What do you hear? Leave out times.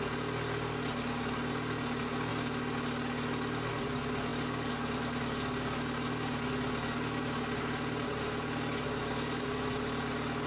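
Turbocharged Honda B-series LS/VTEC four-cylinder engine catching suddenly and settling into a steady idle on freshly fitted rod bearings. The knocking noise that the new bearings were meant to rule out is still there, so the bearings are not its cause.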